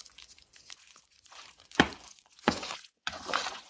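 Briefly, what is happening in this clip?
Hands at work on food: irregular rubbing, scraping and tearing-like sounds of ingredients, flour and soft yeast dough being handled on a wooden cutting board.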